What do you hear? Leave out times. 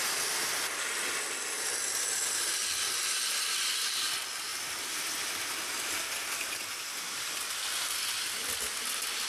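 OO gauge model trains running along the track.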